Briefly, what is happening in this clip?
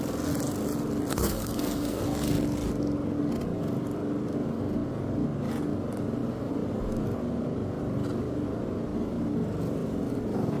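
Plastic bag and bubble-wrap packaging on a watch box being handled, crinkling and rustling.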